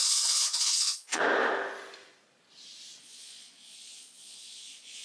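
A hatchet blade scrapes along a wooden bow stave, taking off a paper-thin peel, and the rasping stops about a second in. A single sharp knock follows as the hatchet is driven into a wooden chopping stump. After that there is only faint handling noise.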